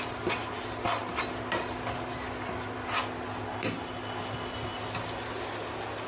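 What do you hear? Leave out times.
Slotted spatula stirring and scraping paste around a nonstick frying pan.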